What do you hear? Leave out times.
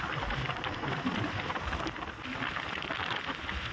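Wind rushing over the microphone and road noise during a motorcycle ride: a steady rush broken by scattered crackles and knocks.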